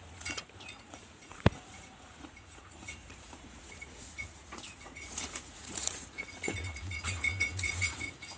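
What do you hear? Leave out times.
Bull eating fresh-cut grass, pulling and chewing the stalks with irregular crackling and rustling.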